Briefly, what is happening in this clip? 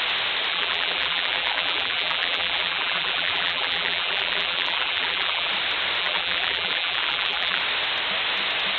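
Heavy rain falling steadily, an even hiss that doesn't let up.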